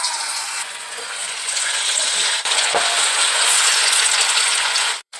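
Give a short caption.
Battered cauliflower pakoras frying in hot oil in a wok.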